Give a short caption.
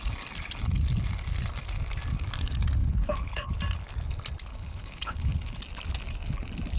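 Eggs frying in hot oil in a frying pan.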